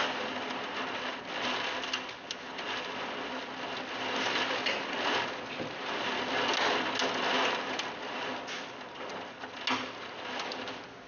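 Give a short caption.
Torrential thunderstorm rain: a dense hiss studded with many sharp, close drop impacts.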